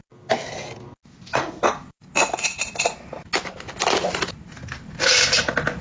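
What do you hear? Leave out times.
Hands handling glass jars and clear plastic storage containers on a counter: screw caps twisting and lids clicking on and off, and containers being set down, in an irregular run of clicks, taps and knocks.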